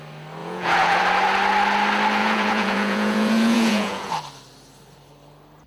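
Ford EcoSport going past at high speed. Its engine note and road and wind rush build loud for about three seconds, then the engine pitch drops suddenly as it goes away, leaving a quieter hum.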